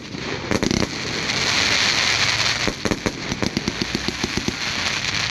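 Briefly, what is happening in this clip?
Consumer fireworks going off: rapid bangs and crackling, broken by stretches of rushing hiss.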